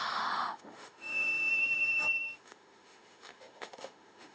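A puff of breath blown into a toy whistle, then the whistle sounding a steady, high, single tone for about a second and a half before it stops.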